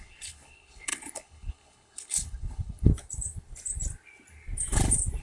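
Irregular sharp clicks and taps of an animal feeding in a seed tray, picking over seeds and shells, with bursts of low rumble on the microphone; the loudest burst comes about four and a half seconds in, and a few brief high chirps sound around three and a half seconds in.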